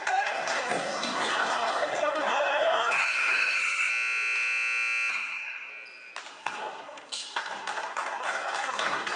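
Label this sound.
buzzer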